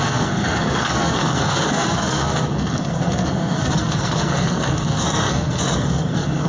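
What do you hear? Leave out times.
Crumpled wrapping paper and tissue paper rustling and crinkling steadily, with sharper crackles now and then as the pile is pushed aside.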